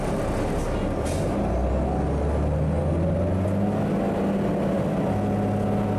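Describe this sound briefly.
2006 New Flyer D40i diesel city bus heard from inside the passenger cabin while under way.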